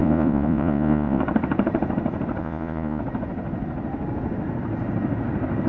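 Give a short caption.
Helicopter turbine and rotor running.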